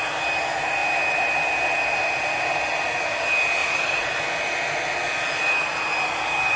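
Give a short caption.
Handheld hair dryer running steadily, blowing wet acrylic pour paint across a canvas: a continuous rush of air with a thin, high, steady whine over it.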